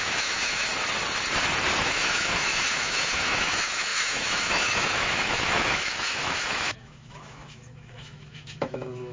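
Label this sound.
angle grinder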